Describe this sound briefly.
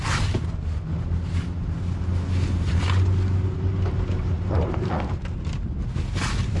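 Car engine running under load while a front tyre churns through deep snow and slips for grip, with wind buffeting the microphone. A few short sharp crunches cut through the steady low rumble.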